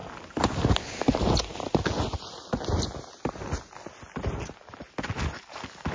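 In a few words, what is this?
footsteps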